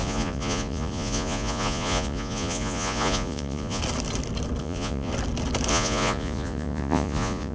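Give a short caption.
Tape being pulled off the roll and wrapped around a silver coin ring, crinkling and rustling in irregular bursts, with a couple of sharp clicks as it is handled. A steady low hum runs underneath.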